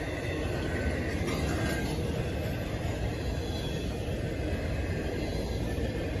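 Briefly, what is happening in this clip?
Double-stack intermodal freight train's well cars rolling past on steel rails.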